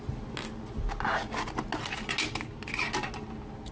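Hands handling a small metal hair clip and setting things down on a tabletop: a series of sharp clicks and light metallic clinks with some rustling, the loudest click about two and a half seconds in.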